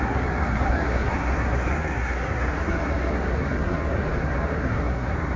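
Komatsu PC205 hydraulic excavator's diesel engine running with a steady low rumble as the machine is moved off a low-bed trailer.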